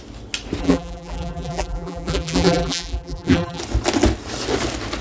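A cardboard shipping box being opened by hand: irregular rustling, tearing and crinkling of cardboard and packing, with scattered knocks.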